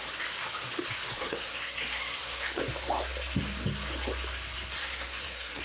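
Thick carrot cake batter with grated carrot and walnuts being stirred by hand in a stainless steel bowl, with a wet squelching and a few light knocks of the spoon against the bowl. A low hum swells underneath in the middle.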